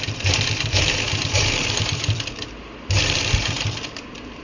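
Sewing machine stitching over a cord of bobbin elastic on a sleeve, running in a longer burst that stops about two and a half seconds in, then starting again for about another second.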